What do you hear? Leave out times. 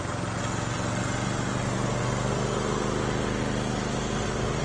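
Small engine of a tracked crawler crop sprayer running steadily.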